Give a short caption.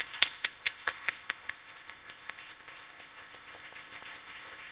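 Audience applause, a dense steady clapping.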